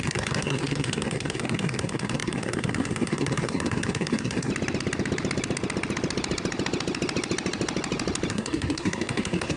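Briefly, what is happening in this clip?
Lincoln Sport's two-cylinder Bristol Cherub aero engine running at low power on the ground, its rapid firing beats clearly heard, the pitch rising and falling slightly a few times as the throttle shifts.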